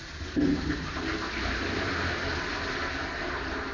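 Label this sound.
kitchen tap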